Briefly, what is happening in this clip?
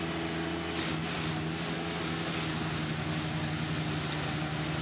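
John Deere 1025R compact tractor's three-cylinder diesel running steadily under load while pulling a Sweep-All PSP sweeper over pavement.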